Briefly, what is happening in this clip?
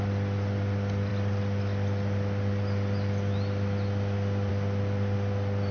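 Hydroelectric power station's deep, steady electrical hum with a stack of overtones, unchanging throughout.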